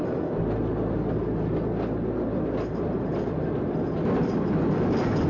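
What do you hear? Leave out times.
Narrow-gauge mine train running through a narrow rock tunnel, heard from a riding car: a loud, steady rumble and rattle of the cars with irregular sharp clicks of the wheels over the rails.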